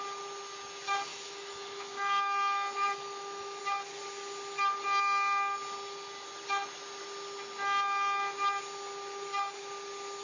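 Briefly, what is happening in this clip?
CNC engraving machine milling copper.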